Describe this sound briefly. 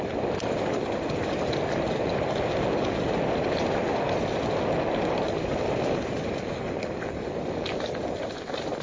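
Mountain bike rolling fast down a dirt forest singletrack, heard from on board.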